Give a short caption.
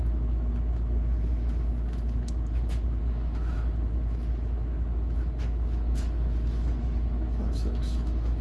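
Hand ratchet snugging the cylinder fasteners on a Ski-Doo Rotax 800R two-stroke twin, creaking and clicking irregularly as the bolts are run down one after another in sequence, over a steady low hum.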